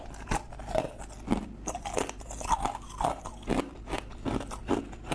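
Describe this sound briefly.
Hard ice cubes being bitten and chewed straight out of a plastic ice cube tray, close to the mouth: continuous, irregular crunching and cracking.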